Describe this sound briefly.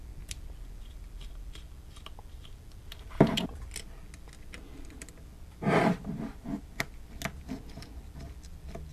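Small clicks and scrapes of a precision Phillips screwdriver turning out the tiny screws that hold the plastic frame on a Mares Genius dive computer, with the computer being handled.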